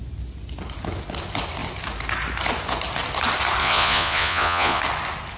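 A small group of children clapping: scattered claps start about half a second in, build to a brisk round of applause, then die away near the end.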